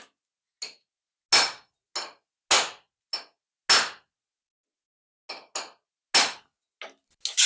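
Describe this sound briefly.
A hand hammer striking a chisel against concrete: about fifteen sharp blows with a slight metallic ring, some hard and some light.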